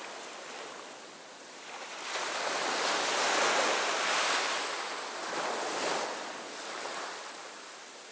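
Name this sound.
waves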